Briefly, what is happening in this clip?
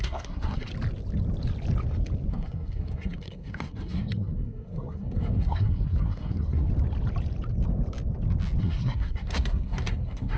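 Wind rumbling on the microphone over water lapping at a small wooden boat, with scattered knocks and clicks from fishing line and catch being handled on the planks.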